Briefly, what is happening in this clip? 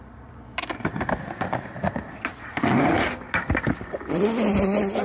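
Skateboard wheels rolling on a concrete sidewalk, with the board clacking as a kickflip lands and the wheels rattling over a metal grate plate during a manual.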